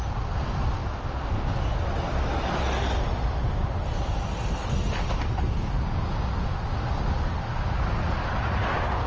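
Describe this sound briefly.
Steady low rumble of wind and road noise on a microphone riding along on a cycle.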